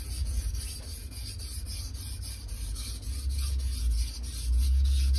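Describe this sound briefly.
Steel kitchen knife blade being stroked back and forth on a wet Japanese whetstone to sharpen its edge.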